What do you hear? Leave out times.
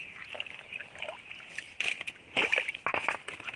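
Hands splashing and sloshing in a shallow stream pool in irregular bursts.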